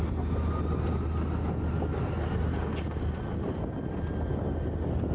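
Side-by-side off-road vehicle running steadily along a gravel track, heard from inside the open cab: a constant low engine hum over the rumble of tyres on gravel.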